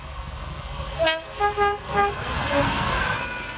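English Electric Class 50 diesel locomotive sounding its horn in a quick run of short blasts on several different notes as it passes. Under the horn is the rumble and rush of the locomotive going by, which peaks about two and a half seconds in and then fades.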